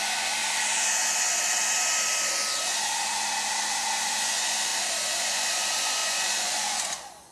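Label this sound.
hair dryer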